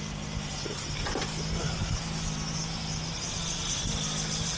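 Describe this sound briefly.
Compressed-air engine of a model air boat running steadily, spinning its propeller with a steady hum and a hiss of escaping air.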